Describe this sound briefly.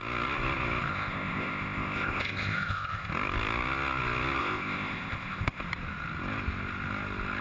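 Sport quad's engine heard close up from the rider's own machine, revving up and down hard as it is ridden round a motocross track, with a few short throttle lifts.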